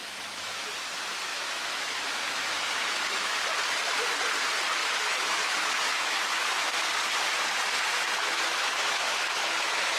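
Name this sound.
river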